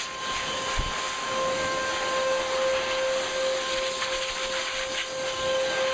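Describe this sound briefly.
Forced-air dog dryer blowing through its ribbed hose: a steady rushing hiss with a constant motor whine. There are a few brief thumps.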